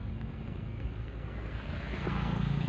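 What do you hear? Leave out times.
Truck engine running, heard from inside the cab.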